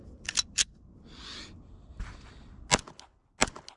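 Two sharp metallic clicks from a 9mm Glock 17 pistol being handled after a round failed to fire. About three seconds in come two loud pistol shots, about 0.7 s apart.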